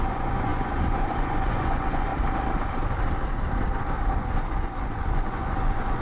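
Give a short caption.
Royal Enfield Himalayan's single-cylinder engine running steadily while the motorcycle cruises, with a dense low rumble of wind and road noise on the camera microphone.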